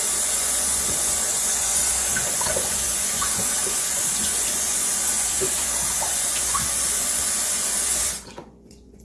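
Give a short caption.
Bathroom sink tap running cold water.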